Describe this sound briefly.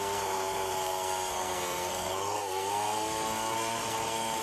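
Large two-stroke chainsaw cutting deep into a big mahogany trunk at full throttle.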